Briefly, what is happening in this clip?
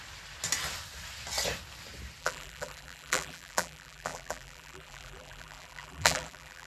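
Metal spatula scraping and knocking against a steel wok in irregular strokes while eggplant and frog pieces are stir-fried, over a steady sizzle of frying.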